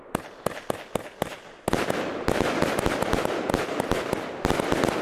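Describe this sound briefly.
Lesli Scissorman firework compound battery firing: a continuous run of shots bursting in the air, with dense crackling and popping from its strobe (Blinker) stars. The volleys come in waves, each starting loud and tailing off before the next.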